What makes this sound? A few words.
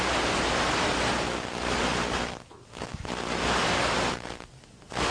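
static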